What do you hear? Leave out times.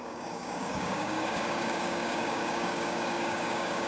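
Portable forced-air heater starting up.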